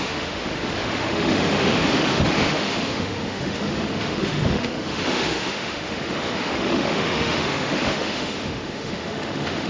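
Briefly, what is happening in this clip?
Wind buffeting the microphone over the rush of sea water around a sailing yacht under way in a heavy swell.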